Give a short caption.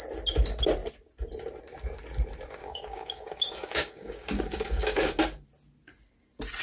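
Small die-cutting machine feeding a die and plate sandwich through its rollers: a low rumbling run in three stretches, with clicks along the way.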